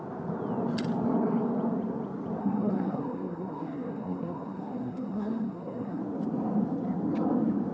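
Steady outdoor background rumble that rises and falls, with a sharp click about half a second in.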